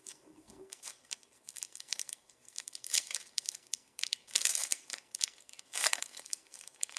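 Foil wrapper of a 2021 Bowman 1st Edition baseball card pack crinkling and tearing as it is ripped open by hand, in irregular crackly bursts, loudest about four and a half and five and a half seconds in.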